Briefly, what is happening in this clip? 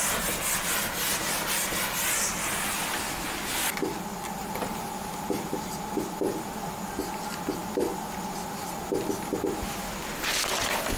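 Dry-wipe marker writing on a whiteboard.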